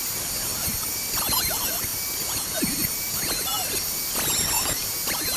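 Benchtop thickness planer running, a steady high whine with shifting scraping squeals.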